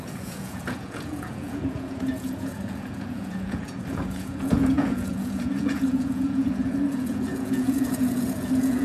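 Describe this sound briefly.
A steady low engine hum runs throughout. Over it come a few sharp knocks from handling a plastic gas can at an inflatable dinghy.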